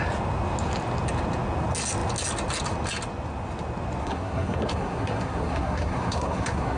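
Light metal clicks and rattles of a lawnmower engine's oil dipstick tube being handled and fitted into place, a cluster about one and a half seconds in and another click near the end, over steady background noise.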